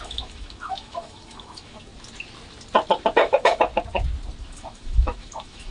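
Chickens clucking: a few soft clucks at first, then a quick run of about ten loud clucks about three seconds in, lasting about a second, and a few scattered clucks after.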